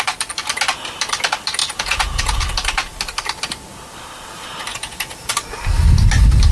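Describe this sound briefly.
Typing on a computer keyboard: quick runs of key clicks, pausing now and then.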